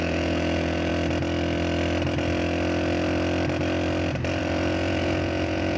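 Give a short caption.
Motorcycle engine running steadily under way, heard from the bike as it is ridden.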